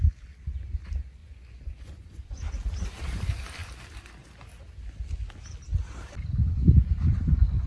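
Footsteps and grass and weeds rustling as someone walks through an overgrown field, with low thumps and rumble on the microphone that grow stronger near the end. A hissy rustle runs through the middle and cuts off suddenly a little before the end.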